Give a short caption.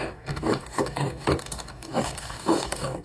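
Paper bills rustling and a clear plastic binder pouch crinkling as cash is slipped in and the pouch is handled, with scattered sharp clicks.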